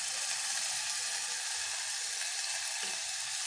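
Hot oil sizzling steadily in a pressure cooker, with mustard and cumin seeds and a spoonful of spice paste frying in it: the tadka stage of cooking.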